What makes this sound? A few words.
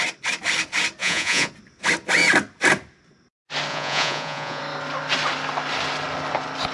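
drill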